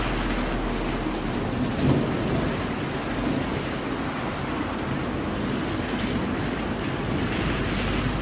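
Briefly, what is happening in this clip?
Steady rain falling on a city street: a dense, even hiss that swells and eases.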